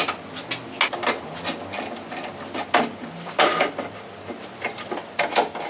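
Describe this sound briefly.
Irregular clicks and metallic knocks as a wooden blank is reseated in a metal lathe scroll chuck and the chuck is tightened with its T-handle key.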